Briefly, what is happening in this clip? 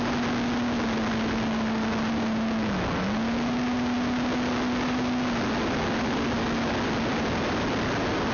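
Loud wind rush on a camera riding a low-flying radio-controlled model plane, over the steady drone of the plane's motor and propeller.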